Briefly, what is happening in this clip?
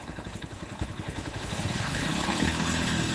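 Motorcycle engine running and being revved.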